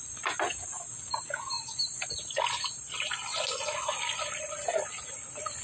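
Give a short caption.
Water being scooped from a ditch with a plastic jerrycan and poured into a plastic backpack sprayer tank.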